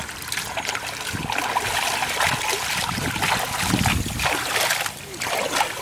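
Hands sloshing and splashing in shallow muddy water, in irregular surges, as someone gropes through the mud of a ditch for fish.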